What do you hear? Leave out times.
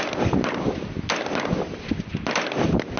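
Rifle fire from several M4 carbines.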